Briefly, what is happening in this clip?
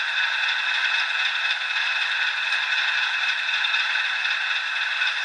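Sound decoder in a Bachmann model Class 40 locomotive playing a recorded Class 40 diesel engine idling, through the model's small speaker: a steady, thin sound with no deep rumble.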